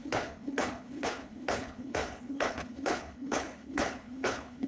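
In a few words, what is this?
skipping rope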